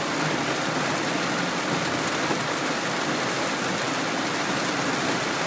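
Heavy rain falling on a car's windscreen and body, heard from inside the cabin as a steady, even hiss.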